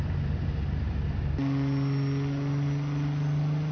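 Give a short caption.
Diesel pickup truck pulling a sled at full throttle.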